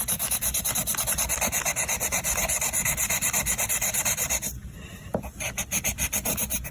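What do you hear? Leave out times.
Colored pencil shading on paper, rapid back-and-forth scratchy strokes, with short pauses now and then.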